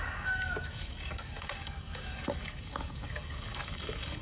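Eel trap being handled and emptied: a few sharp knocks and clatters, the loudest about halfway through, over a steady low rumble.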